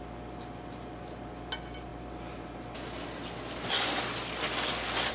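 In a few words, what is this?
steel tray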